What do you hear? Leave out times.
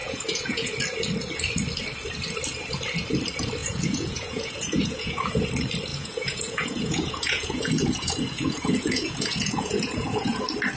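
Heavy monsoon rain falling on a yard, with water pouring off a roof edge and splashing onto the wet ground in many small splashes and drips.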